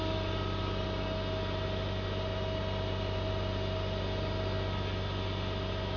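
Heavy diesel engine idling steadily with a constant low hum; the engine sound changes abruptly near the end.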